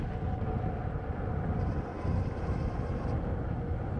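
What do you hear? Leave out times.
Wind rushing over the microphone and tyre and road noise from a Super 73 RX electric bike riding at speed, with a faint steady whine under it.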